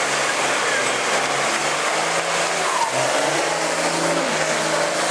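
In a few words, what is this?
truck engine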